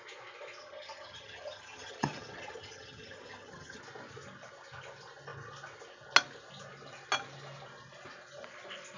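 A metal spoon clinking against a pot of cooked rice while rice is scooped out: three sharp clinks, one about two seconds in and two a second apart later on, over a faint background.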